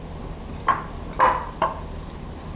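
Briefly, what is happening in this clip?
Wooden boards knocking against each other as a stack of rough-sawn walnut boards leaning against the wall is sorted through by hand. There are about six separate wooden clacks.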